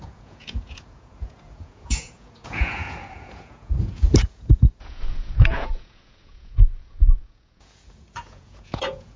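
Handling noises: a series of knocks and thumps as a painting on its board is set onto a black metal tabletop easel, with a short rustle of cloth about two and a half seconds in.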